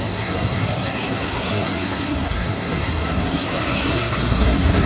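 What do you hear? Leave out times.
Double-stack intermodal well cars rolling past close by.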